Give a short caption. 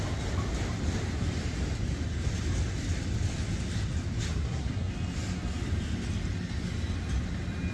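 Freight train of autorack cars rolling past.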